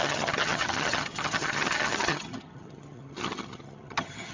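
Soda fountain ice dispenser dropping ice into a plastic cup: a loud, dense rattle that stops about two and a half seconds in. A short sharp click comes near the end.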